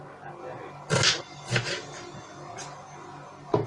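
A kitchen knife knocking on a plastic cutting board as an onion is chopped. A few sharp knocks come through: the loudest about a second in, a smaller one soon after, and another near the end.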